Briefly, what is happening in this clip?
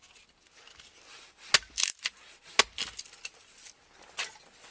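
Hatchet splitting thin strips of kindling on a wooden chopping block: several sharp chops at uneven intervals, with lighter knocks and clatter of split sticks between them.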